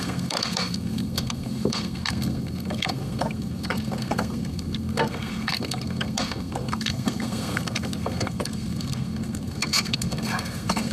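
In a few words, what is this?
fish landing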